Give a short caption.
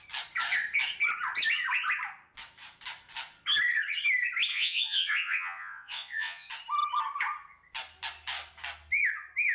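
White-rumped shama singing.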